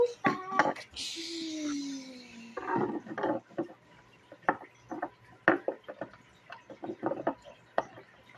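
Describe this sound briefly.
Plastic Lego bricks clicking together and knocking on a wooden tabletop as they are handled and assembled: a string of separate sharp clicks.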